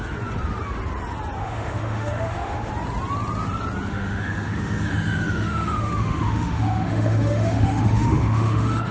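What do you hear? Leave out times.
Emergency vehicle siren wailing.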